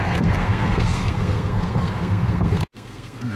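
A car driving: steady engine and road noise heard from inside the moving car. It cuts off abruptly about two and a half seconds in.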